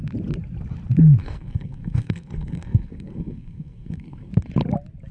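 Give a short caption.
River water sloshing and splashing around people wading, with a steady low rumble and scattered small knocks of handling noise on the microphone.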